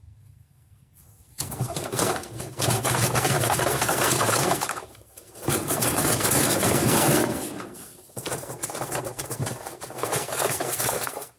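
Plastic wash tub of a Frigidaire top-load washer being rocked and wrenched back and forth on its seized transmission shaft, a loud rattling, scraping clatter in several spells of a few seconds each, starting about one and a half seconds in. The tub is stuck to the shaft by mineral scale and is working loose.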